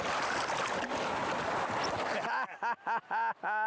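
Steady rushing wind-and-water noise on an open boat, which cuts off abruptly about two and a half seconds in. A man then laughs in four short, even bursts.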